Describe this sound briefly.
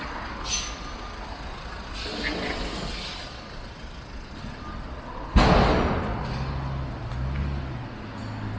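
Busy city road traffic with buses and cars, engines running low. Sharp hisses of air released from bus air brakes cut through.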